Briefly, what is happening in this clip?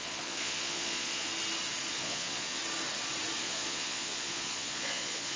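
Steady hiss of a hydraulic riveting machine and its power unit running.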